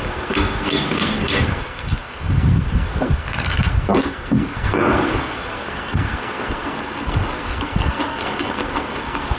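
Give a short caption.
Laser-cut steel parts and bolts of a 2x82-inch belt grinder being handled and fitted together by hand: scattered metal clicks, clinks and rattles, with gloved hands rubbing on the parts.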